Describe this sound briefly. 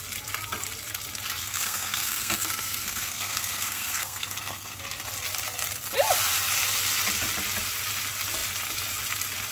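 Seafood-and-chive pancake (haemul buchujeon) frying in plenty of oil in a nonstick pan, the oil sizzling and spitting hard, with a wooden spatula knocking and scraping against the pan a few times.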